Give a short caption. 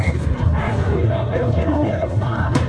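Indistinct voices talking over a steady low hum.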